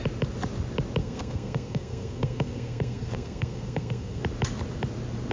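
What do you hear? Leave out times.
A stylus taps and scratches on a tablet's glass screen during handwriting, making faint, irregular clicks.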